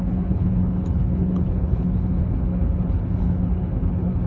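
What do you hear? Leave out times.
Steady low rumble of a car driving, heard from inside the cabin as it travels through a road tunnel.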